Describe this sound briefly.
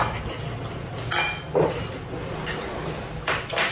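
Spoon and chopsticks clinking against porcelain plates and rice bowls while eating, about half a dozen separate clinks.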